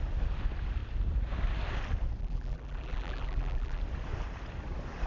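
Wind buffeting the microphone with a heavy low rumble, over the hiss of sea water rushing past a sailboat's hull that swells and eases every second or two.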